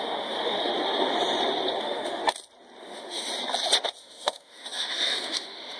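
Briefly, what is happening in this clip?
Phone microphone rubbed and knocked while it is handled.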